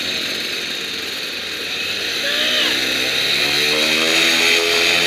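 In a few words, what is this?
paramotor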